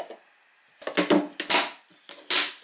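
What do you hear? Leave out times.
Peeled garlic cloves clattering into a clear plastic container.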